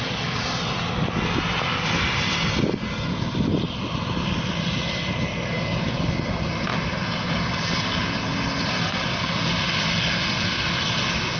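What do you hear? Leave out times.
Combine harvester running as it harvests grain.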